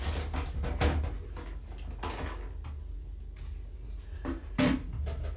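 Knocks and rustling as a bag of dry kitten food is handled while the kittens are being fed: one knock about a second in, another just before five seconds, and the loudest, sharp thump near the end.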